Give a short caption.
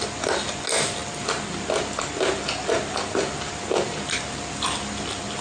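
Close-miked eating sounds of chicken and egg curry with rice eaten by hand.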